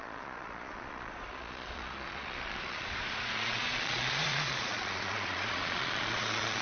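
Jet airliner engine noise swelling as the plane passes, loudest about four and a half seconds in, with a low hum that drops in pitch as it goes by.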